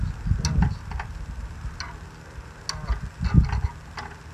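Scattered small metallic clicks of a hand tool working a bolt on a riding lawn tractor's gas tank, some in quick little clusters, over low bumps of handling noise.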